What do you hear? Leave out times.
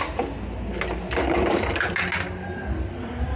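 Plastic toys clattering out of a tipping toy dump truck's bed onto stone paving tiles: sharp plastic clicks and knocks in a few quick clusters.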